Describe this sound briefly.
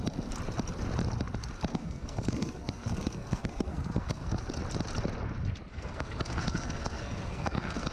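Mountain bike riding fast down a dirt trail: a steady rumble of tyres on the dirt with constant rattling and clattering of the bike over bumps, and wind buffeting the microphone.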